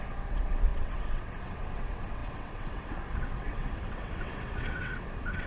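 Steady low rumble of a sportfishing boat at sea, with wind on the microphone and water along the hull; a louder gust of wind noise about half a second in.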